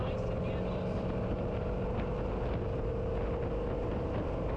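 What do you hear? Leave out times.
A custom 1976 Ford Bronco's 351 Windsor V8 running as it drives along the road, heard from inside the cab.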